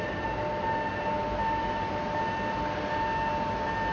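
Yamagata Shinkansen E8 series train pulling into the station platform: a low rumble under a steady high-pitched whine.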